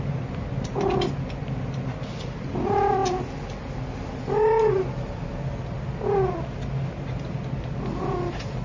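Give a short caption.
A female silver tabby cat in heat calls over and over.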